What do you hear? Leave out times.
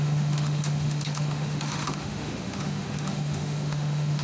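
Steady low electrical hum, with sharp plastic clicks and knocks as a front-loading washer's detergent dispenser drawer and a bottle cap are handled.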